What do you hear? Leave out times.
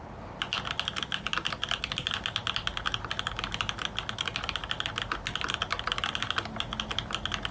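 Fast typing on a Montage prototype mechanical keyboard with lubed Wyse Cherry black linear switches on 55 g springs and an aluminium plate: a dense clatter of keystrokes.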